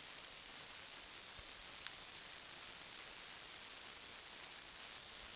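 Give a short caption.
Dense chorus of jungle insects trilling steadily at a high pitch.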